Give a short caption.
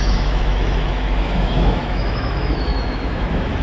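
Steady city street noise: traffic on a busy downtown road, with a heavy low rumble underneath.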